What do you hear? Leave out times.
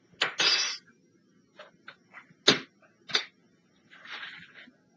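Clatter of things being handled at a kitchen counter: a run of separate knocks and clicks.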